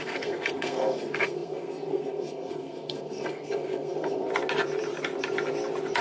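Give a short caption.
Hand screwdriver driving the mounting screws, with washers, back into a juicer motor that sits on rubber packing: scattered small clicks and scrapes of metal and plastic.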